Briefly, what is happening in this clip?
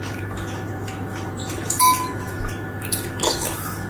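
Metal spoon clinking and scraping against a glass bowl of soup, with sips from the spoon. The clinks come irregularly, some with a short glassy ring.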